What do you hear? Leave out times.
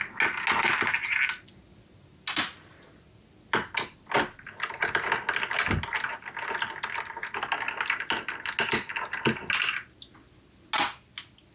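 Small screwdriver backing out the bottom-plate screws of a mini PC's metal case: three spells of rapid fine clicking and scraping as the screws turn, with single clicks and taps between them.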